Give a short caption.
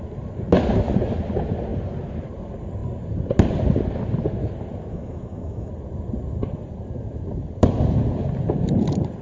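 Aerial firework shells bursting.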